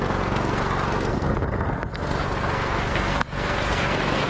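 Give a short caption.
Sprint kart engine running on track, its note steady for stretches, with wind noise on the microphone and a few brief dropouts.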